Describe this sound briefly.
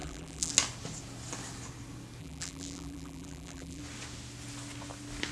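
A hardcover picture book being closed and handled on a table.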